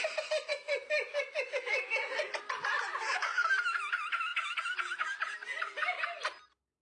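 A person laughing hard in rapid repeated bursts, which cut off suddenly near the end.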